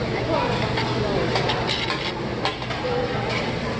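Steak and chicken sizzling on a flat steel teppanyaki griddle, a steady frying hiss. A quick series of sharp metal clicks and scrapes, a spatula on the griddle, comes in the middle.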